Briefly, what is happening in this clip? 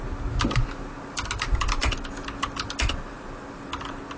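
Typing on a computer keyboard: irregular bursts of key clicks as a search is typed in.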